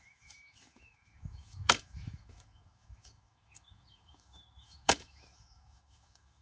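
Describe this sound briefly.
A Hultafors 1500 g Agdor axe chopping into a log.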